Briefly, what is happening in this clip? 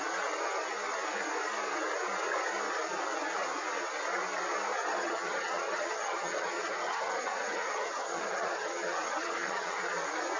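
Shallow river running over riffles: a steady rushing of water.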